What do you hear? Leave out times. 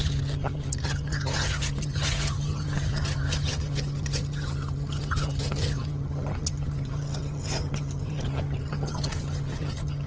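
Metal spoon scraping frost from frost-covered balloon ice in short irregular strokes, over a loud steady low hum.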